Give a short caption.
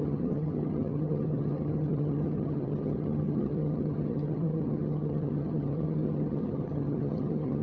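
Steady cabin noise of a jet airliner in flight, the engines and airflow heard from a window seat over the wing: an even, low-pitched roar with a faint steady hum and no change throughout.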